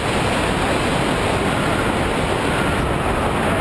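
Steady rushing noise, like wind buffeting a microphone, on the audio of a high-altitude amateur rocket's onboard camera in flight.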